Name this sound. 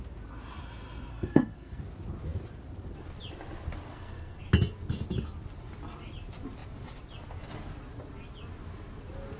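pots and pans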